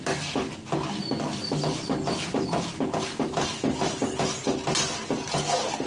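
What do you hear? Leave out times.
Steel slotted ladle stirring a thick milk and wheat-flour mixture in a kadai, with continuous clinking and scraping against the pan and a few sharper knocks.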